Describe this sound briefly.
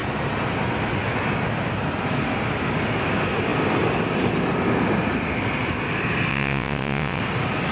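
Boeing 757 freighter's twin jet engines spooling up to takeoff thrust.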